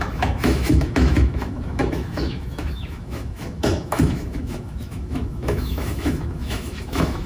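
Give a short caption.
Scattered clicks, knocks and rubbing of a flexible plastic in-channel window deflector being pushed and bent into a car door's window channel.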